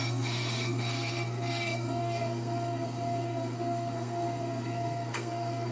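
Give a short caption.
Ammco brake lathe running, its cutting bits scraping across the faces of a spinning disc brake rotor over a steady motor hum and whine, resurfacing a warped rotor.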